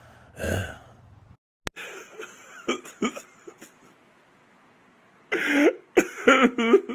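A man crying: sniffs and short choked sobs with cough-like catches, getting much louder and more broken about five and a half seconds in.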